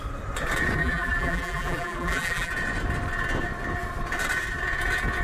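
Windone K20 electric bike at full throttle: the motor sets up a steady whine about half a second in, over wind and road rumble, while the loose front fender rattles and clatters.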